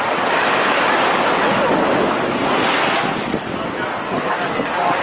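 Ocean surf washing onto a rocky shoreline: a steady rushing wash that swells and eases, with wind on the microphone.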